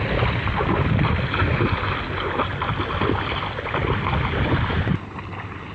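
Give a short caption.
Barefoot footsteps splashing through shallow water in quick, irregular splashes.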